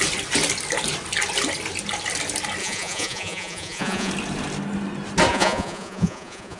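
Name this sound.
pouring water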